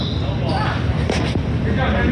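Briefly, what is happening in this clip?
A basketball bouncing a few times on a hardwood gym floor, with faint voices in the hall.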